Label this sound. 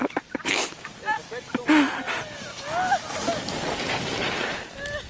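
voices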